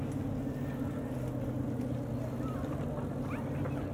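Steady low drone of a boat engine running on the river, with a few short rising-and-falling high calls near the end.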